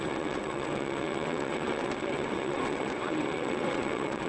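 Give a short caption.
Steady road and tyre noise of a car driving at an even speed, heard from inside the cabin.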